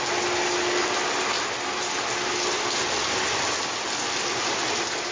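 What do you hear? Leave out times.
Heavy rain pouring onto a paved parking lot and sidewalk: a dense, steady hiss of downpour.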